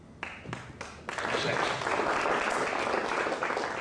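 Crowd of guests applauding: a few single claps at first, then the whole room breaks into steady applause about a second in.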